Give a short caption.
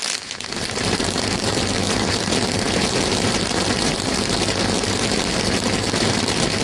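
Brothers Pyrotechnics 'Goddess of Companionship' display fountain burning with a steady, loud hiss of spraying sparks.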